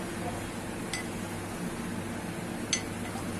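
Two light clinks of kitchenware, the second louder, over a steady low hum in the room.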